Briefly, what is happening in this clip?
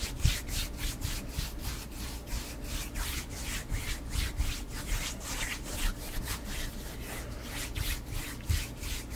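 Palms rubbing briskly together close to a foam-covered microphone.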